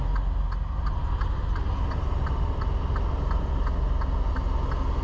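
Semi truck's diesel engine running low and steady, heard from inside the cab, with a light regular ticking about three times a second.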